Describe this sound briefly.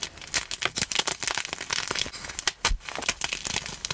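Blocks of magnesium carbonate gym chalk squeezed and crushed by hand, crunching and crackling without a break as they crumble into chunks and powder, with the paper wrapping crinkling.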